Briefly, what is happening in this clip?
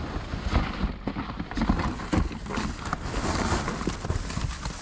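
Gloved hands rummaging through cardboard boxes, papers and craft supplies: continuous rustling and crinkling with frequent light knocks.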